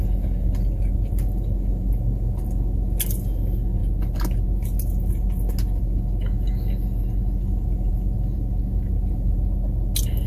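A person chewing and eating a mouthful of scrambled egg with a plastic fork, with a few sharp clicks, over a steady low rumble inside a car.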